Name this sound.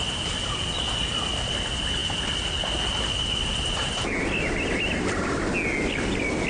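nature ambience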